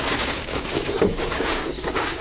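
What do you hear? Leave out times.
Plastic courier mailer bag crinkling and tearing as it is ripped open and pulled off a cardboard box.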